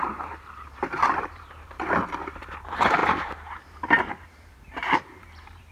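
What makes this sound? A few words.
concrete scraping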